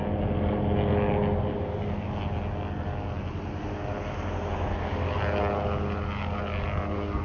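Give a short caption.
A steady engine drone.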